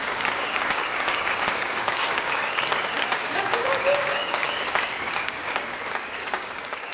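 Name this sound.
church bell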